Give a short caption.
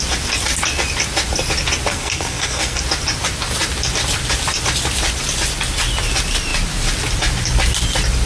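Fresh herb leaves being torn, crinkled and rolled by hand, many small crisp crackles and snaps, with some close chewing.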